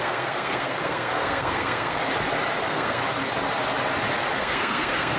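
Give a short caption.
Lionel postwar O-gauge toy train running on three-rail metal track, a steady clatter of wheels with motor whir.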